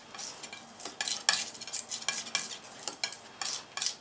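Metal palette knife scraping and tapping on a palette while mixing paint: faint, irregular short scrapes and clicks, several a second.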